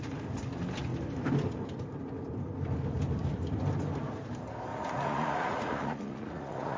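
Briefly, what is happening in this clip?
Toyota GR Yaris rally car's turbocharged three-cylinder engine, heard from inside the cabin, pulling hard under acceleration; the revs climb and drop again and again at gear changes and lifts.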